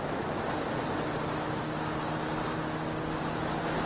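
Fishing boat's outboard motor running at speed, with rushing wind and water noise. A steady engine hum comes up about a second in.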